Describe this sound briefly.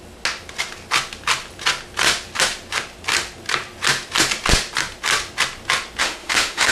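Chef's knife chopping jalapeño peppers on a plastic cutting board.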